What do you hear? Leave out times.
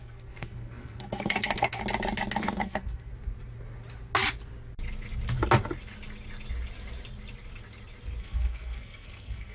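Kitchen handling sounds over a steady low hum: knocks of containers and utensils, liquid being poured, and raw chicken pieces being mixed in marinade by gloved hand.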